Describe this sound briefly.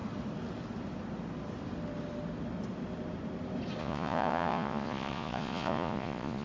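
Demolition machinery engines running steadily.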